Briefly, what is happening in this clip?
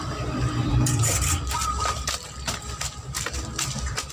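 Woven plastic sack being handled and opened: irregular crackling clicks and rustling over a low rumble.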